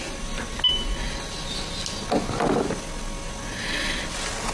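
A few soft clicks and knocks in a quiet room, with a short high beep about a second in.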